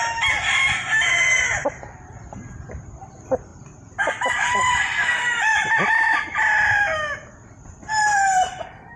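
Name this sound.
rooster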